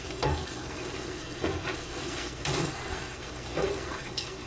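Beef and broccoli simmering in a thick brown sauce in a nonstick wok, with a steady low sizzle. A utensil stirring the pan scrapes and knocks against it about five times.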